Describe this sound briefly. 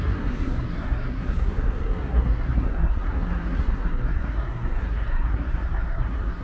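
Steady low rumble of distant city traffic.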